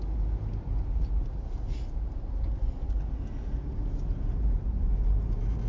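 Steady low rumble of engine and tyre noise, heard from inside a moving car's cabin at highway speed.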